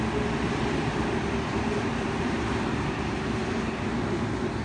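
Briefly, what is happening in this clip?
Electric commuter train moving along a station platform.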